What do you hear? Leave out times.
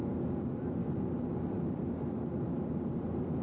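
Steady cabin drone of a Boeing 737-800 in flight, heard from a window seat behind the wing: its CFM56-7B engines and the airflow over the fuselage make an even, unchanging noise.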